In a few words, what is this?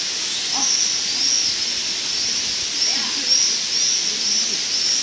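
cicada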